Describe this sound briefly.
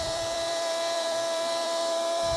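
DeWalt router running steadily with a constant whine, its bit cutting wood as the J-slot of a wooden yarn bowl is routed in a jig.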